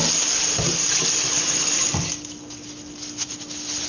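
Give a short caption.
Kitchen tap water running into a plastic pot of sweet rice while a gloved hand swishes the grains to wash them.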